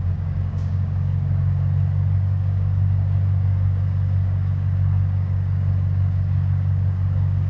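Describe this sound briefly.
1934 Packard Eight's straight-eight engine on a cold start.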